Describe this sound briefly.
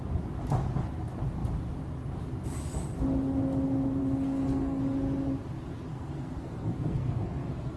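MTR East Rail Line R-Train, a Hyundai Rotem electric multiple unit, running on the line, heard from inside the car by the doors as a steady low rumble.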